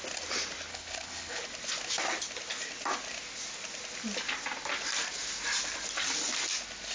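Hard plastic toy knocking and clattering as a baby handles it on the floor: several sharp knocks a second or two apart.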